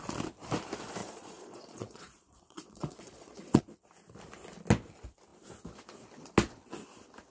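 Folding knife slitting the packing tape on a cardboard shipping box: continuous scraping and crackling of tape and cardboard, with four sharp knocks in the second half.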